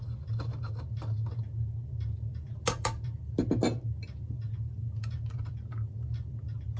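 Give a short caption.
Light metallic clicks and scrapes of a nut driver backing a small nut off a clock's motor housing.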